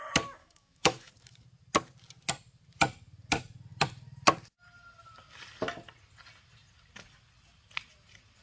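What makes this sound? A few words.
rooster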